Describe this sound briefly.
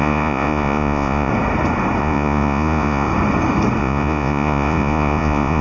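Steady city street noise with road traffic, and wind rumbling unevenly on the microphone.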